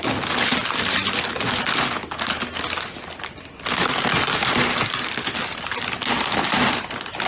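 Clear plastic bag crinkling and rustling as it is worked open at its tied top, with denser crackling about three and a half to four and a half seconds in and one sharp, loud crackle near the end.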